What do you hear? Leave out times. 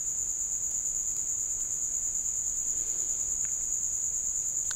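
A steady high-pitched electrical whine in the recording, holding one pitch throughout, with a few faint keyboard clicks.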